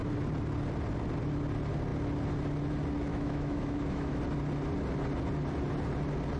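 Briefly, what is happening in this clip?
Quest Kodiak's PT6A turboprop engine and propeller at full takeoff power through the takeoff roll and initial climb: a steady drone with a low hum and a higher tone above it.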